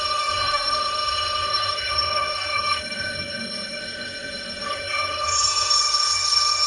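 High-speed spindle of a 5-axis desktop CNC mill whining steadily while a 0.5 mm two-flute end mill cuts aluminum. The tone shifts and dips about three seconds in, then a louder, higher whine comes in from about five and a half to eight seconds.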